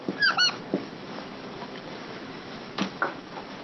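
Dry-erase marker squeaking on a whiteboard, two short squeaks about half a second in, followed by a couple of faint clicks about three seconds in.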